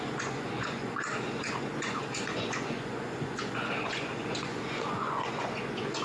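A person chewing cooked shrimp close to the microphone: faint, irregular wet smacks and clicks of the mouth.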